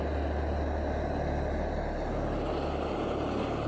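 Handheld gas blowtorch burning with a steady rushing noise, its flame played on a lump of limestone to heat it.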